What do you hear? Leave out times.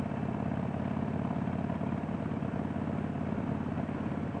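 Harley-Davidson Seventy-Two's air-cooled 1200 cc V-twin running steadily while the motorcycle is ridden at an even speed.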